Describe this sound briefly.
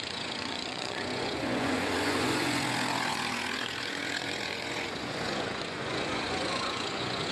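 Racing go-kart engines on the circuit, their pitch rising and falling over and over as the karts brake into corners and accelerate out of them.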